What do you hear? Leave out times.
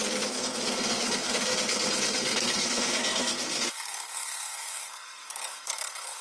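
Gouge cutting into a sugar maple blank spinning on a wood lathe, wood shavings tearing off.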